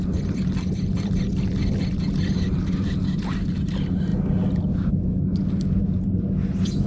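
Steady low motor hum, with a few light clicks in the second half.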